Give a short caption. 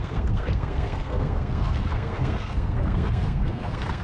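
Wind buffeting the microphone, a steady low rumble, over the wash of shallow seawater.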